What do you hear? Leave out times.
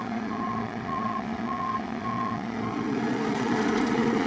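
New Holland CX 7.90 combine harvester reversing, its back-up alarm beeping evenly over the running diesel engine.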